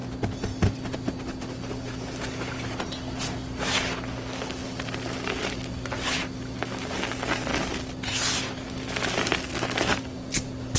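Hands squeezing and crumbling clumps of blue powder: soft crunching and swishing in several separate strokes, with sharper crackles near the end. A faint low hum runs underneath.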